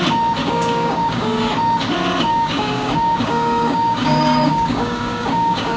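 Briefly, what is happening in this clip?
Delta 3D printer's stepper motors whining through a run of short moves.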